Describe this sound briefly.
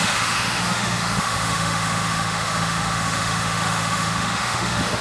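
Diesel engine of a farm tractor of about 100 hp running steadily at low working speed while it tows a laser-controlled grader levelling a sand base.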